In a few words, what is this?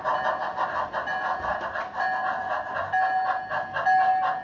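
steam locomotive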